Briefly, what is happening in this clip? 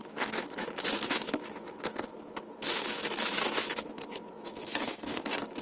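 Crinkling and rustling of plastic, with clatter and clicks of LEGO pieces being handled and fitted together.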